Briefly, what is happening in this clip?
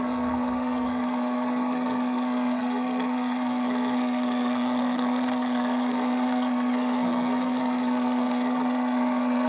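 Steady motor hum at one unchanging pitch with a stack of overtones.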